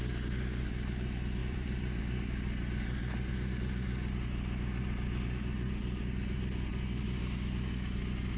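Kawasaki ZX-10 sport bike's inline-four engine idling steadily.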